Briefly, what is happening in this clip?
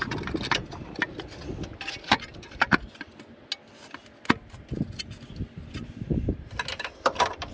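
Air cleaner housing being handled and seated back over a Nissan K10 Micra's carburettor: a run of irregular clicks, knocks and rattles.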